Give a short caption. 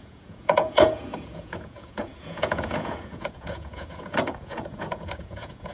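Screwdriver tightening a quick-release M.2 standoff on a motherboard: irregular small clicks and scrapes of metal on metal.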